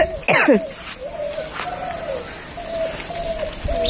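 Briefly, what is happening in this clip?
Birds calling outdoors.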